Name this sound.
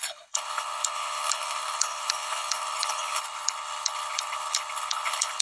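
knife chopping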